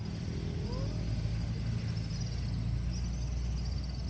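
Small petrol engine of a kato, a small wooden fishing boat, running steadily, with a brief rise in pitch about half a second in.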